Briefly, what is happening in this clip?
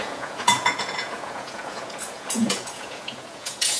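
Eating sounds: chopsticks and utensils clinking against a bowl and the pot.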